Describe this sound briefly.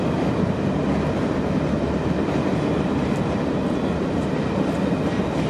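Indian Railways Yuva Express passenger coaches running past on the tracks, a steady continuous noise of wheels on rails.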